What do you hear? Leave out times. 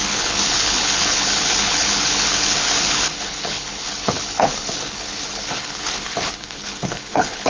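Oatmeal and chopped vegetables sizzling in a frying pan.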